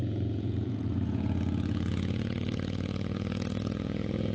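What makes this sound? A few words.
motorcycle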